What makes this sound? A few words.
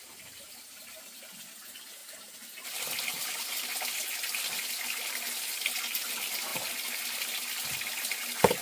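machete chopping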